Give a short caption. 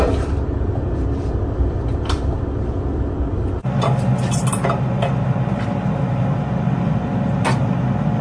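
Metal spoon stirring and scraping macaroni and cheese in a disposable aluminium foil pan, with a few sharp clinks of spoon against pan.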